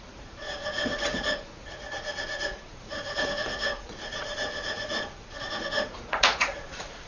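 A block of green polishing compound rubbed up and down a taut string, about six rasping, slightly squeaky strokes as the string is loaded with compound, then a brief louder sound near the end.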